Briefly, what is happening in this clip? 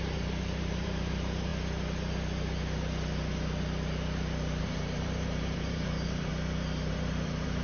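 Engine of a homebuilt bandsaw mill running steadily under load while the blade cuts lengthwise through a log.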